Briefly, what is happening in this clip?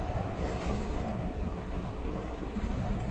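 Scania R580's V8 diesel engine running steadily while the loaded truck drives, heard inside the cab with heavy tyre and road rumble. A few brief hisses break through.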